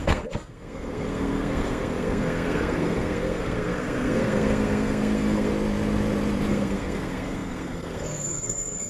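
KTM RC 200's single-cylinder engine running under way, its pitch climbing around the middle as it pulls harder, then dropping away as the bike slows. A brief high squeal comes about three-quarters through.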